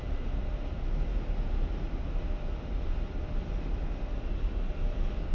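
Steady low rumble aboard a container ship, wind buffeting the microphone over a faint hum of ship machinery.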